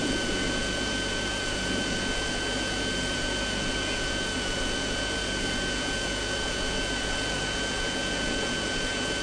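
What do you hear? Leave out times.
Steady hiss inside a stationary rally car's cabin, with a constant thin high-pitched whine over it.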